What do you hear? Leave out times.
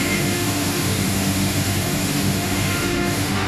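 Steady machine hum: several constant tones over an even hiss.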